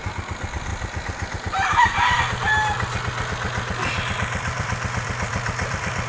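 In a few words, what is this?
rooster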